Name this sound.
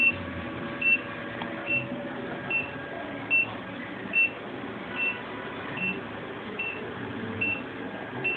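heart monitor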